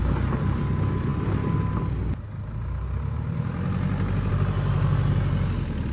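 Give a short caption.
Jeep Liberty CRD's 2.8-litre four-cylinder turbodiesel running hard in low-range four-wheel drive as the stuck Jeep is rocked back and forth in packed, frozen snow.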